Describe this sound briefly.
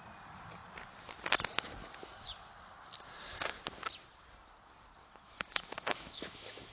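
Scattered soft knocks and rustles from a gardener shifting on a wooden plank while sowing seeds by hand into soil, with birds chirping now and then in the background.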